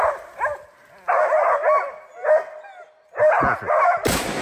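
Hunting dogs barking in bursts at a bear held up in a tree, with a short lull, then a single loud gunshot about four seconds in that rings on for a moment.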